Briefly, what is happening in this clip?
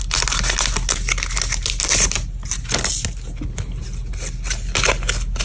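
Scissors snipping open a trading-card pack.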